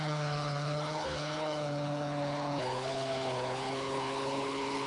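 Two-stroke chainsaw cutting through a felled pine log, the engine running steadily under load; its pitch steps down slightly about three seconds in.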